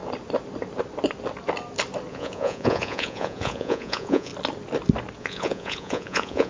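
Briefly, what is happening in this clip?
Close-miked chewing and biting of mouthfuls of rice, curry and stir-fried water spinach, with many quick wet mouth clicks.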